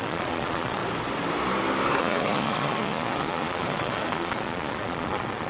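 City street traffic noise: a steady wash of passing vehicles, with a low engine hum swelling and fading in the middle.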